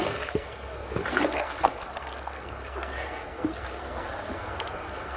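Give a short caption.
Creek water running steadily.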